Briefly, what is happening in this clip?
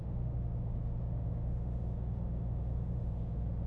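Scania P410 truck's diesel engine pulling steadily on the road, over a haze of tyre and road noise.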